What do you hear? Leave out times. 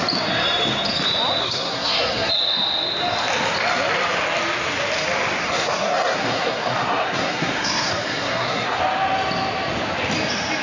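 Basketball bouncing on a hardwood gym floor among players and spectators talking indistinctly, all echoing in a large hall.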